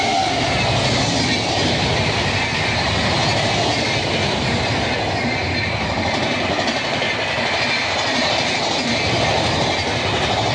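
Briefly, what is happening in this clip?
Indian Railways WAP-7 electric locomotive and its express coaches passing close at speed, wheels clattering over the rail joints under a steady rush of noise.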